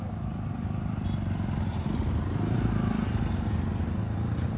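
Motorcycle engines running as a few bikes pull out and ride past, growing steadily louder as they approach.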